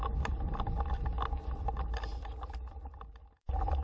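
Dog scooter rolling fast over a frozen road, a steady rumbling and humming ride noise with rattling clicks, wind buffeting the microphone. The noise fades out about three and a half seconds in, then cuts straight back in.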